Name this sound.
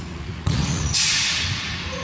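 ball kicks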